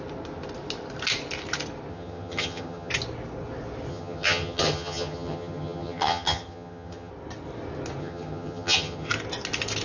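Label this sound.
fork and bowl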